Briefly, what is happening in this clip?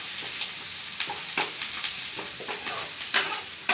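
Chopped vegetables frying in oil in a steel kadhai, with a steady sizzle. A metal spatula scrapes and clinks against the pan over and over as they are stirred.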